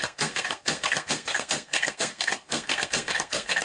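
Fast, uneven run of metallic clicks, several a second, from the mechanism of a Gamo G-1200 CO2 air rifle being worked by hand.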